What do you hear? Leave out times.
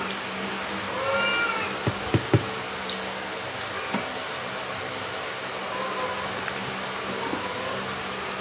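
A house cat meowing over and over in short rising-and-falling calls, several in quick runs, begging for food at the dinner table.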